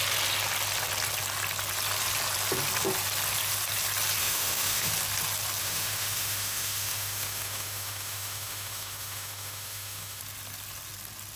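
Diced cherry tomatoes hitting hot olive oil and browned garlic in a frying pan, sizzling loudly at first, then slowly dying down as they are stirred with a wooden spatula. There are a couple of light knocks about two and a half seconds in.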